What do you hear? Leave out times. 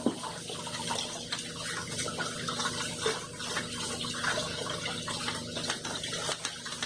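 Tap water running into a sink, with short knocks and clatter scattered through it as things are handled and washed under the stream.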